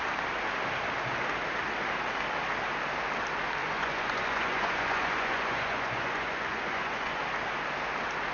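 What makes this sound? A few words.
applause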